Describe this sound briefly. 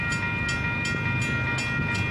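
Level-crossing bell ringing steadily while a Union Pacific diesel locomotive approaches and sounds its air horn in the grade-crossing pattern.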